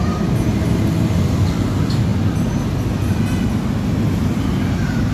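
Steady low rumble of outdoor urban background noise.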